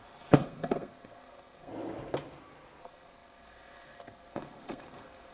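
A few sharp clicks and light knocks from buttons being pressed onto a glued canvas and a plastic tacky glue bottle being set down on the tabletop. The two loudest come close together about two-thirds of half a second in, with softer clicks later.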